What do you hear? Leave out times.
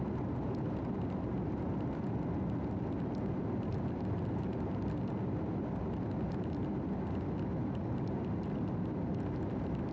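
Airbus A330-300's jet engines at takeoff thrust, heard inside the cabin over the wing along with runway rumble as the airliner accelerates on its takeoff roll. The noise is loud and steady.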